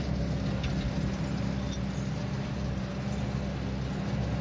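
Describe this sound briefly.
Diesel engine of a yellow logging machine running steadily, a constant low hum heard from its open, mesh-caged cab.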